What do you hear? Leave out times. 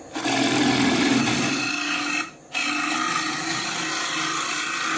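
Gouge cutting the inside of a wooden bowl spinning on a Record Power Coronet Herald wood lathe: a loud rough scraping hiss over a faint steady motor hum, broken by several short gaps.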